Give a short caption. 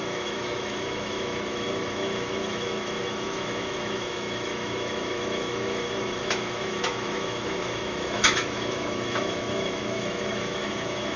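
A steady hum made of several layered tones, as from a motor or electrical equipment, with a few faint light clicks and taps scattered through.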